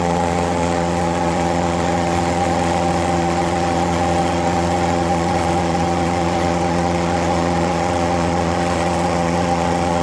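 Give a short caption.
Piper PA-28's piston engine and propeller droning steadily in cruise, heard inside the cabin.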